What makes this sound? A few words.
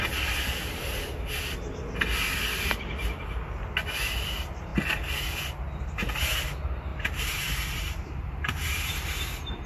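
broom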